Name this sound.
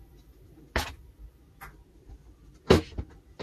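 paintbrush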